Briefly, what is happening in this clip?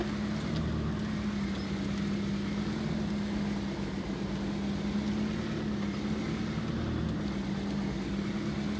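A vehicle engine running steadily at a constant, slightly wavering pitch, with rumble from driving over a rough dirt road.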